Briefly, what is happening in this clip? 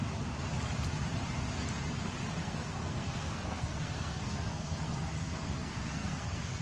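Steady low rumbling background noise, with no distinct events standing out.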